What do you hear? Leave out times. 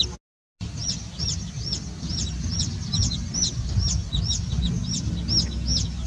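Baby chicks peeping.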